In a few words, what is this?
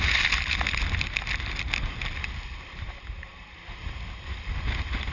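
boat at sea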